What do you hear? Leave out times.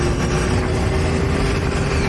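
2018 Honda Africa Twin's 998 cc parallel-twin engine running under way. Its pitch holds fairly steady through most of the stretch.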